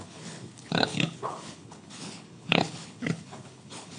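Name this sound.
pig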